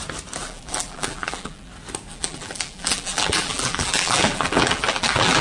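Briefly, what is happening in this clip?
Brown kraft-paper mailer envelope handled and torn open by hand: paper crinkling and rustling in many short scrapes.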